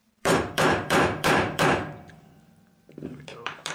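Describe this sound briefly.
Rubber mallet knocking a plastic wedge into the seam of a 3D-printed mould to split it apart.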